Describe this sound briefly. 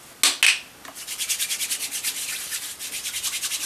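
Bathroom grooming sounds.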